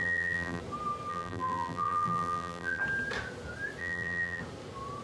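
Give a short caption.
A person whistling a short tune.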